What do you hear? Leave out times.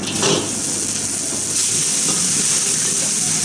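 Green vegetables stir-frying in a hot wok: a steady sizzle and hiss of steam, broken by scattered short clicks of metal on the wok, over a steady low hum.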